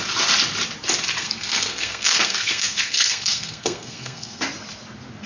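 Plastic bubble-pack packaging crinkling and rustling as it is handled, in irregular crackles that die down near the end.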